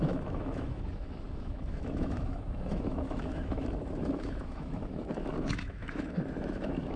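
Mountain bike rolling fast down a stony dirt trail: tyres crunching over loose stones and the bike rattling and knocking over the bumps, under a continuous low rumble on the camera microphone.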